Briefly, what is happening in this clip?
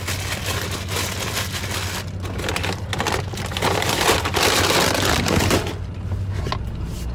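Paper burger wrapper and paper takeout bag being handled.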